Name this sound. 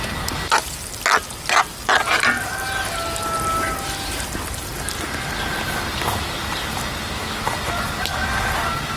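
cow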